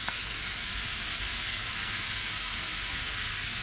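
Bopis sizzling in a large pan on the stove, a steady hiss.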